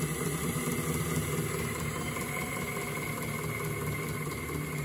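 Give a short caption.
Miele Professional WS5073 washing machine's brushless induction motor running steadily and turning the drum through its poly-V belt on a spin cycle, a steady hum with a faint whine. The motor is running smoothly on its freshly replaced 6202zz bearings.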